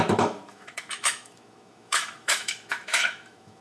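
Glock 30 pistol being field-stripped: a series of sharp metallic clicks and clacks in quick clusters as the slide is worked and taken off the frame.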